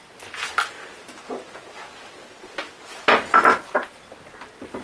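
Kitchen clatter of a bowl and utensils being handled over foil trays: scattered light clicks, with a quick run of sharp knocks and clinks about three and a half seconds in.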